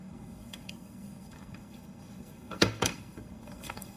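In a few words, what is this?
wood block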